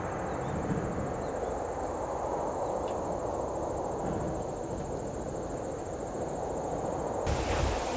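Mosquitoes whining in a faint, steady hum, with a thin, high, rapidly pulsing insect trill above it. About seven and a half seconds in, a hiss joins.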